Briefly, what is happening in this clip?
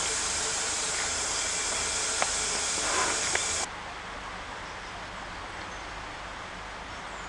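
Steam hissing steadily from the 15-inch gauge steam locomotive River Mite as it stands at the platform.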